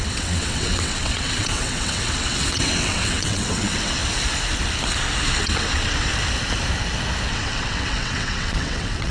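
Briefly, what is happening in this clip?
Steady rumble of wind buffeting the microphone in the rain, with scattered sharp ticks of raindrops striking the camera.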